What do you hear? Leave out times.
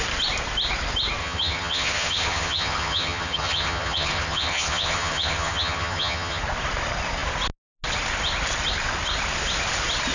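Outdoor ambience.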